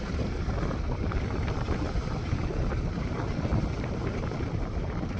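Wind rushing and buffeting over the microphone of a moving motorcycle, with the engine and road noise running underneath, steady throughout.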